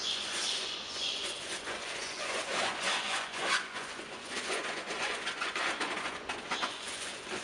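Clear plastic bag crinkling and rustling as it is squeezed and pressed, a dense run of small crackles, with a brighter hiss near the start and again near the end.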